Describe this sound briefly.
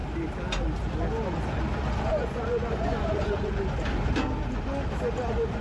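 People talking over the steady low running of heavy dump trucks' diesel engines, with a few sharp clicks.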